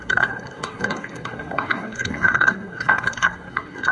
Møhlenpris, Bergen, Norwegen - Bergen - science center Vilvite, food roboter 02
a second recording of the same roboter - more close and direct.
international sound scapes - topographic field recordings and social ambiences